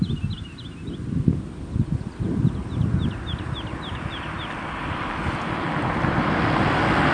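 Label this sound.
vehicle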